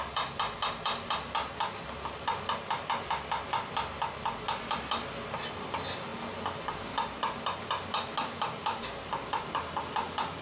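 A kitchen knife thinly slicing button mushrooms on a wooden cutting board: quick, even knocks of the blade on the board, about five a second, in three runs broken by two short pauses.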